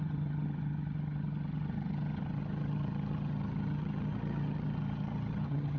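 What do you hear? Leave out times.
125cc motorcycle engine running while under way.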